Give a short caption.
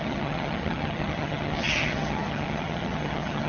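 Heavy-duty wrecker tow truck's diesel engine idling steadily.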